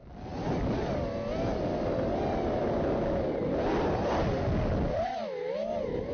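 Electric motors and propellers of a small radio-controlled aircraft, heard through its onboard camera. A steady whine wavers up and down in pitch with the throttle and dips briefly about five seconds in, over a rush of wind noise.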